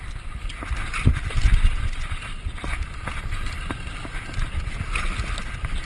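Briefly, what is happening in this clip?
Mountain bike ridden downhill over a rough dirt and leaf-covered trail without its chain: tyre noise and rattling of the bike, with several sharp knocks as it hits bumps and roots.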